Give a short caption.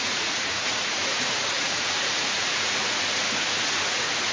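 Heavy rain falling steadily on a wet paved street.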